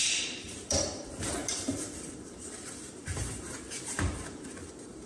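Canoe thigh straps being handled: their buckles and webbing give three sharp clicks in the first two seconds, then two softer, duller knocks against the hull.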